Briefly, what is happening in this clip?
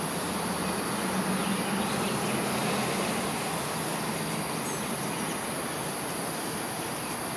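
Insects shrilling steadily at a high pitch over a broad outdoor hum of the city.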